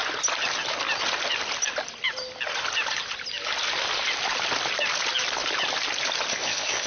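Eurasian coots fighting and chasing each other on the water: continuous splashing and surface pattering, with short sharp calls scattered through it.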